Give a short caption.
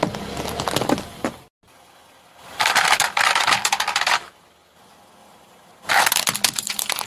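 A car tyre rolling over plastic toys and household objects and crushing them one after another.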